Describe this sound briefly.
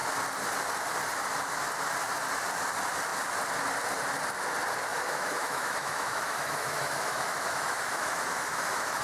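Several Lionel O-gauge electric toy trains running at once on three-rail metal track: a steady, even whir and rattle of motors and wheels.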